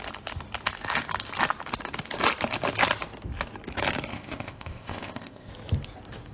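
Foil wrapper of a Panini Prizm football card pack crinkling and tearing as it is torn open by hand. The crackling thins out and fades after about five seconds.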